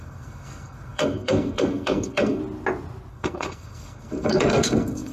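Metal clanks and knocks as a heavy front strut assembly is worked out of its mount and pulled out past the steering knuckle: a quick run of knocks about a second in, then a louder clatter about four and a half seconds in.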